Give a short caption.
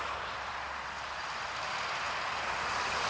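Lorries and cars passing on a dual carriageway.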